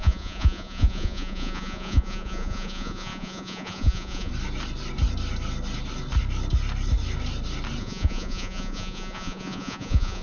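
A stiff brush scrubbing a rusty steel knife blade under liquid in a metal tray, in repeated rubbing strokes.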